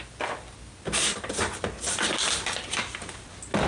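Soft rustling of paper being handled at a desk, with a short sharp knock near the end.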